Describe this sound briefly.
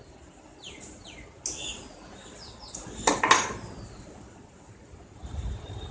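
Small metal clinks and clicks as a metal toe ring is worked onto and tightened around a man's toe.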